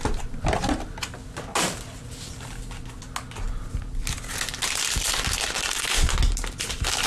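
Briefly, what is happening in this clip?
Panini Prizm basketball foil card packs being handled and torn open: crinkling and tearing of the foil wrappers in irregular bursts.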